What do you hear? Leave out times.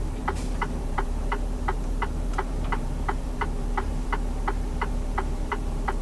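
Inside a Mercedes Actros SLT truck cab, the straight-six diesel engine runs low and steady at slow manoeuvring speed. A rapid, even ticking from the cab keeps on over the engine sound throughout.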